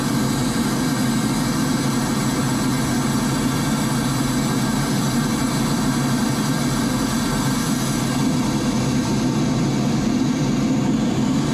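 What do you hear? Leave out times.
Cockpit noise of a CF-5D jet on approach to land: the steady drone of its twin J85 turbojet engines mixed with airflow hiss.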